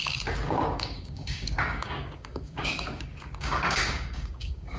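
Pet rat gnawing an edible wafer plate: faint, irregular crunching and nibbling, a spell of it about every second.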